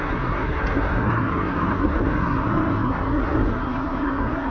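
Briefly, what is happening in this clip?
Kaabo Wolf King GT electric scooter riding at speed: a low rumble of wind over the chest-mounted camera, with a steady electric motor whine whose pitch drifts with speed.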